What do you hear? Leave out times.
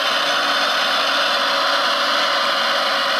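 Radio-controlled models of a Liebherr 970 excavator and a log truck working: a steady mechanical whine and hum.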